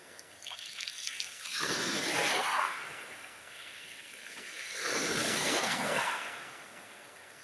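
Small waves on a calm sea washing in, two surges about three seconds apart with a soft hiss of water between them.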